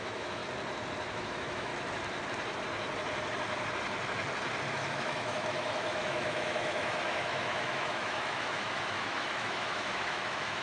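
O scale model passenger train running past on its track: a steady whir and rumble of wheels on rail and motor, getting louder as it comes close, with a faint motor whine near the middle.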